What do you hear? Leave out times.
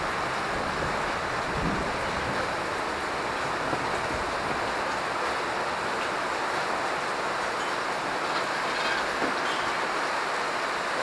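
Heavy rain pouring down in a steady, loud rush, drumming on the canvas awning and parasols overhead.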